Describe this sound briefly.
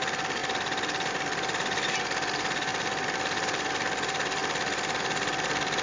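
Steady mechanical running noise with a constant whine, even throughout.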